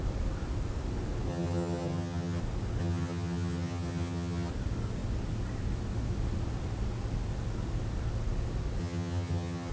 klein zicker: ehemalige sowjetische militärbasis - the city, the country & me: former soviet military base
cold winter day, quiet ambience of the former soviet military base
the city, the country & me: march 6, 2013